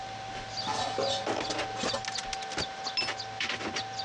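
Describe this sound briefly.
Steel parts clinking and knocking on a metal work table.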